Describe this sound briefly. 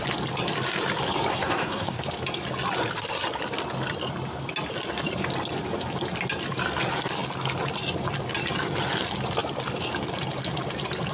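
Mutton and potato curry bubbling in an aluminium pot on a gas burner while a metal spoon stirs it, scraping and knocking against the pot's side again and again.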